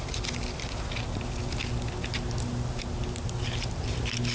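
Knife cutting raw squirrel meat away from the bone on a stone: soft, irregular clicks and scrapes, with a few sharper clicks a little past four seconds in.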